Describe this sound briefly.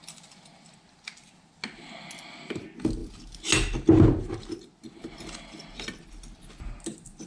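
Metal parts of a Hydro Gear hydraulic pump being handled on a workbench: scattered clicks, clinks and light knocks.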